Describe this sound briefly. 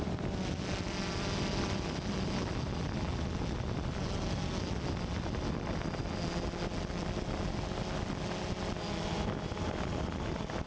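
Quadcopter drone's motors and propellers humming steadily, picked up by the drone's own camera, with wind buffeting the microphone.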